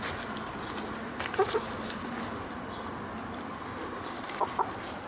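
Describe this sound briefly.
Domestic hen clucking softly.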